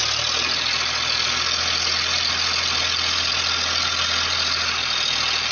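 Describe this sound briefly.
Eicher 551 tractor's diesel engine running under heavy load while pulling a soil-laden trolley.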